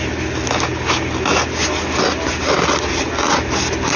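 A padded mailing envelope being opened and handled by hand: a series of short, irregular rustles and scrapes of paper and plastic, over a steady low hum.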